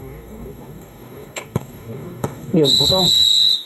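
Volleyball referee's whistle, one steady high blast of about a second near the end, the signal to serve. A few sharp knocks come before it.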